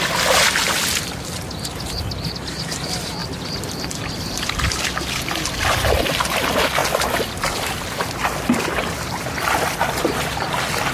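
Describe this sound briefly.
Shallow water sloshing and trickling, with a few louder splashes.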